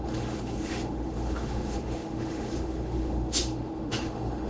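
Hands twisting the cap of a cold glass beer bottle through a paper towel: faint rubbing, then two sharp clicks about three and a half and four seconds in.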